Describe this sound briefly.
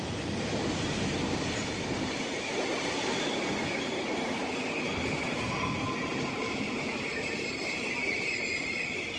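Locomotive-hauled passenger train pulling into a station: the locomotive passes with a heavy low rumble.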